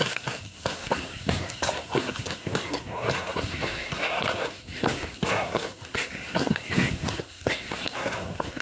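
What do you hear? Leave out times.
A trail runner's footsteps on a dry dirt trail, a steady run of quick footfalls.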